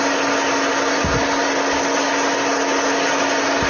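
Handheld hair dryer running steadily, blowing air to dry a small metal sewing machine part just out of an ultrasonic cleaner: an even rush of air over a steady motor hum.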